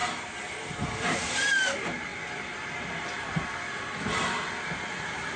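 A1X 'Terrier' class 0-6-0T steam tank locomotive No. W8 'Freshwater' moving slowly with steam escaping from its cylinders: three hissing chuffs of steam a couple of seconds apart, the second the loudest.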